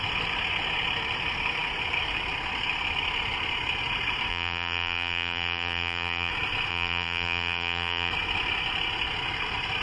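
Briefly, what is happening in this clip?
Model Class 24 diesel locomotive running steadily along the track, heard close from a camera riding on it: an even drone with a hiss, with no change in pace.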